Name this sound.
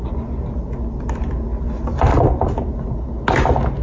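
helmet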